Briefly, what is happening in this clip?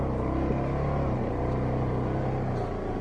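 Yamaha Grizzly 700 ATV's single-cylinder engine pulling up a steep, rough trail under load.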